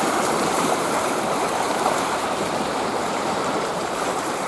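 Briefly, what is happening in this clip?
Sea water washing against the shore rocks, a steady rush without breaks.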